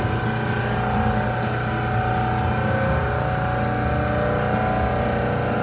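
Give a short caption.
Hydraulic pump unit of a flexural and compression testing machine running steadily, a hum with a faint whine, as it loads a concrete beam sample in bending.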